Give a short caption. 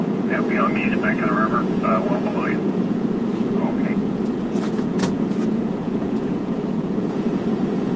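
Steady low rush of cockpit noise in a Boeing 717 on final approach with its landing gear down: airflow and engine sound. Four stretches of radio voice chatter come and go over it.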